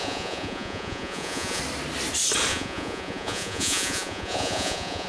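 A short, sharp whoosh of a karate low block being thrown, about two seconds in, followed by a few softer whooshes as the arms are chambered again.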